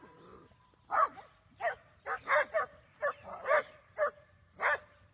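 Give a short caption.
Dog barking in quick runs of short barks.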